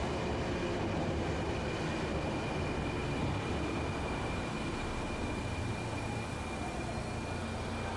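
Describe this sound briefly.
Electric commuter train pulling into an underground station and braking to a stop, with a loud, steady rumble of wheels and running gear.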